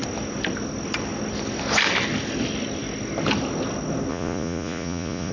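Light clicks and knocks of rod, reel and kayak handling while a hooked white bass is reeled in, the loudest knock about one and a half seconds in. Under them runs a steady high-pitched whine and faint hiss.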